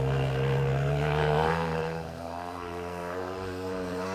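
Motorcycle engine running at steady revs as it circles the wall of a well of death, its note wavering as it goes round. The engine note shifts and the sound drops a little about two seconds in.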